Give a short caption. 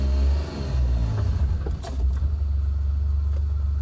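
Mitsubishi Mighty Mits kei truck's small three-cylinder engine running as the truck drives.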